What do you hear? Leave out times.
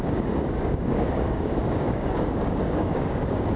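Steady loud rushing of wind and road noise on a fast-moving, low-mounted camera, with highway traffic.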